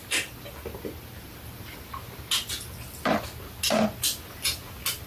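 Metal chopsticks and a spoon clicking and scraping against bowls, plastic food containers and a metal tray during a meal. It comes as a series of short, sharp clinks, scattered and more frequent in the second half.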